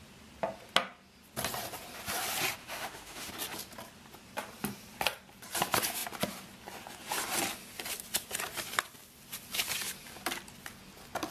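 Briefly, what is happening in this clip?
Unpacking and handling noise: packaging rustling in irregular bursts, with short knocks and clicks as a folding knife and a leather sheath are set down on a wooden tabletop.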